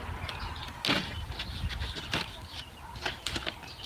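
Yellow plastic packing straps around a large cardboard box being cut and pulled. Four sharp snaps about a second apart, the last one the loudest.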